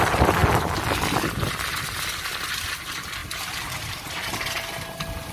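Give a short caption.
Rushing noise of a moving vehicle on a wet road, wind buffeting the microphone over the tyre hiss.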